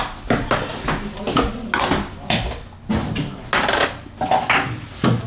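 Dishes and utensils being handled, giving an irregular run of sharp clinks and knocks.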